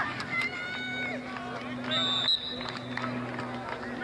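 Spectators shouting at a football play, then a short, high referee's whistle blast a little past halfway, blowing the play dead after the tackle.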